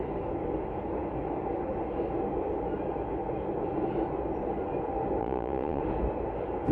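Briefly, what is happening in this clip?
Passenger train running along the line, heard from inside the carriage: steady wheel-and-track running noise.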